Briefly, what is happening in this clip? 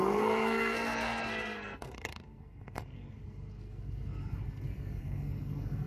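Cars pulling away and driving past.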